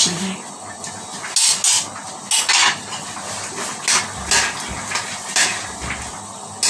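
Metal kitchen utensils clinking and scraping against a cutting board and a metal pan: about nine sharp, irregular clinks as chopped chilli is scraped into the pan and stirred.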